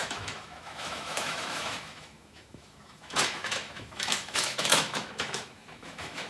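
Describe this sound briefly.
A plastic bag of shredded cheese crinkling and rustling as it is handled and shaken out into a saucepan. The noise comes in two spells.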